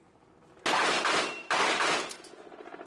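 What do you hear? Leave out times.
Handgun shots fired in rapid pairs and strings.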